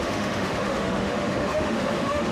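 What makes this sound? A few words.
tractor engine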